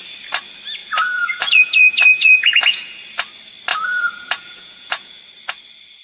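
Bird chirps: a short hooked chirp repeats every few seconds, with a quick flurry of higher, falling chirps about one and a half to two and a half seconds in. Over them runs a sharp tick about every half second, and a faint steady high tone sits underneath.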